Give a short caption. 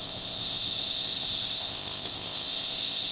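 Electric shock-fishing inverter running under load, giving a loud, steady, high-pitched electrical whine.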